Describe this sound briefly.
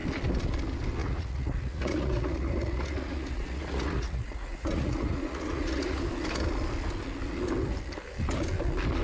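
Mountain bike ridden fast down a dirt trail, heard from a camera on the rider.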